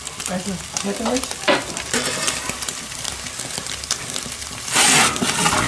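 Steady hiss from a Steak Burner XL gas top-heat grill with a pizza baking on its stone. About four and a half seconds in, a metal pizza peel scrapes across the pizza stone as it is pushed under the pizza.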